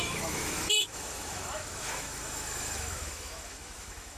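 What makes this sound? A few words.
vehicle horn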